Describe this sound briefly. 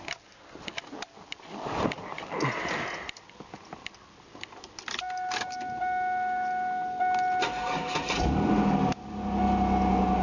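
Keys jangling and clicks of handling.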